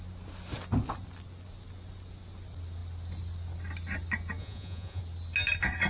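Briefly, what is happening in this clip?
Scattered metallic clanks and thumps of heavy wrenches on a truck wheel's lug nut as a man stands and shifts his weight on them, with footsteps in dry grass.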